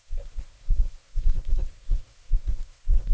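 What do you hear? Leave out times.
Low, uneven throbbing rumble from a Chevy 5.3-litre V8 idling at about 590 rpm on compressed natural gas, heard from inside the cab.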